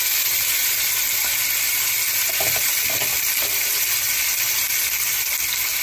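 Boneless chicken thighs sizzling in hot oil in a nonstick frying pan: a steady frying hiss as the meat sears on its second side.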